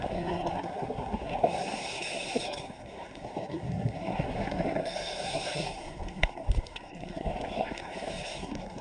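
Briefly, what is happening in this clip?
Scuba diver breathing through a regulator underwater, heard from the camera.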